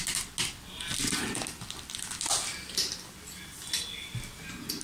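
Knife cutting a sheet of pressed wax foundation to size along a wooden template laid on a board: scattered small scrapes, ticks and knocks as the wax is cut and the template and board are handled, the sharpest knock about two seconds in.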